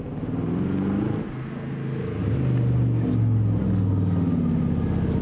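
Audi RS7's twin-turbo V8 accelerating as the car drives up and passes close. The engine note climbs and drops several times and grows louder from about halfway.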